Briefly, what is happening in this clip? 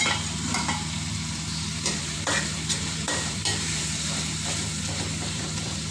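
Minced meat and tomato masala sizzling as it fries over high heat in a metal pan. A slotted metal spatula scrapes and knocks against the pan at irregular moments as it is stirred.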